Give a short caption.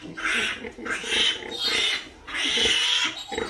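Piglets squealing in high-pitched bursts as they nurse at a sow.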